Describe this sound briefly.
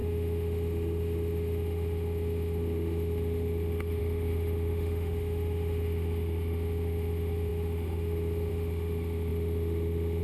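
1974 Cessna 172's four-cylinder piston engine and propeller droning steadily in cruise flight, heard inside the cockpit.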